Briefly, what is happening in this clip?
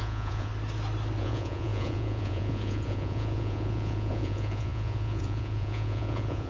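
Diesel engine of an Ingersoll Rand Titan 3870 asphalt paver running steadily at an even speed, a constant low hum.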